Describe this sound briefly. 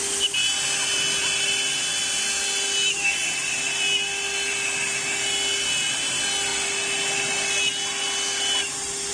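AccTek AKM-1325 CNC router's spindle running with a steady whine while its bit engraves grooves into MDF, with a hiss of cutting.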